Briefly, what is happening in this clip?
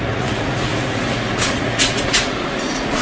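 A few light clicks and clinks of metal transmission parts being handled as the wiring and valve body are worked free of an opened 4L60E.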